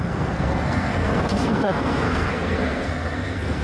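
A motor vehicle passing on the road: a rush of engine and tyre noise that swells, peaks mid-way and fades, over a steady low traffic hum.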